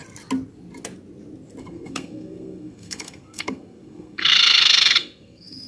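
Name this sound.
babbler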